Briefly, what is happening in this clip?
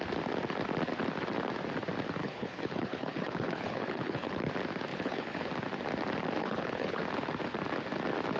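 Heavy rain falling, a dense, steady hiss full of close drop strikes.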